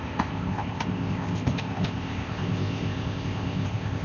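A steady low mechanical hum like a running engine, with a few faint clicks from a spanner working on the drain plug in the first two seconds.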